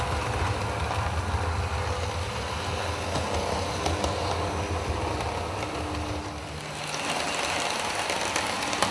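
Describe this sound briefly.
OO gauge model Class 42 Warship diesel locomotive running with its coaches: a steady motor hum and wheels rumbling on the track.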